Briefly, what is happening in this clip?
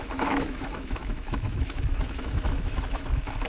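Mountain bike rolling slowly down a rough dirt trail: tyres on dirt, with irregular knocks and rattles from the bike over roots and rocks and a low rumble on the camera.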